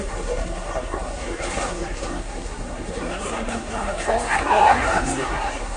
city marketplace.walking while recording
2 May 2008, 11:00